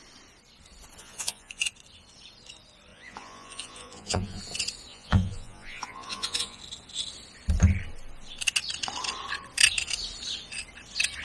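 Carving knife cutting and scraping bark off a stick in short, scattered strokes, with three dull knocks around the middle from the stick and knife being handled.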